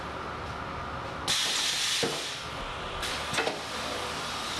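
Automatic screen-printing press cycling a print stroke: a steady machine noise, then about one and a half seconds in a loud hiss of air from its pneumatics lasting under two seconds, with several sharp clicks and knocks from the print carriage.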